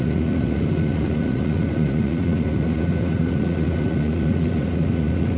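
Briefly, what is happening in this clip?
Airliner in flight after take-off, heard inside the cabin: a steady, unchanging engine and airflow rumble with a thin steady whine above it.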